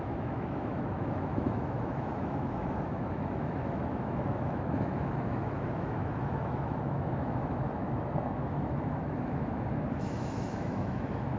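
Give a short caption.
Steady, even rumble of an approaching freight train's diesel locomotives, two EMD SD70Ms and a GE ES44AH, still some way off.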